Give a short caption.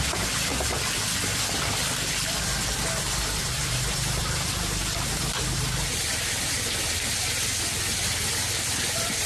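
Scattered sharp clicks and knocks.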